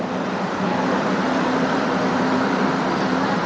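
Steady railway-platform noise: a continuous rumble with a low, even electric hum.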